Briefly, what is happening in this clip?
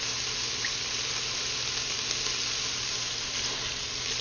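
Chicken pieces sizzling steadily in an Instant Pot's stainless inner pot on the sauté setting, an even hiss.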